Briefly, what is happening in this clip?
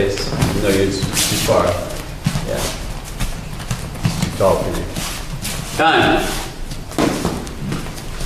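Bare feet stepping and shuffling on gym mats, with scattered light knocks from boxing gloves, during a partner slipping drill.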